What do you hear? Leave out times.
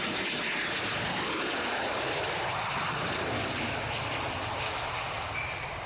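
Eurofighter Typhoon jet with its two EJ200 turbofans, loud, steady jet engine noise with a high whine.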